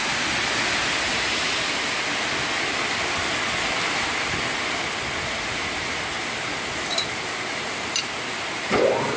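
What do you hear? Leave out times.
Steady hiss of rain.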